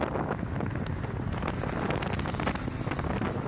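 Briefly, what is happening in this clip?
Wind buffeting the microphone of a phone carried in a moving vehicle, over steady road and traffic noise.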